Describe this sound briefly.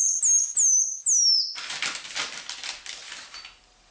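Red-bellied tamarin calling.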